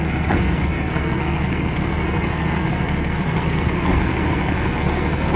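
Heavy delivery truck's diesel engine idling steadily, with a couple of faint knocks about half a second in and near the end.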